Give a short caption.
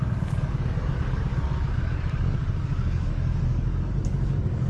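Outdoor city ambience: a steady low rumble.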